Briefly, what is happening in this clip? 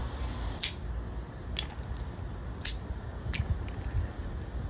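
Wooden pencils being snapped in two, one after another.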